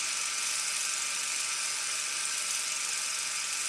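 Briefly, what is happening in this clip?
A steady, even high-pitched hiss with a faint whir in it, unchanging throughout.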